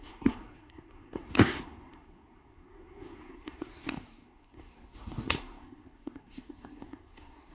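A few scattered light knocks and clicks, spaced a second or more apart, with faint rustling between.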